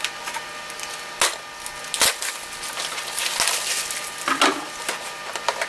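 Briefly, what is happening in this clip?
2011 Topps Finest mini box and foil card pack being opened and handled.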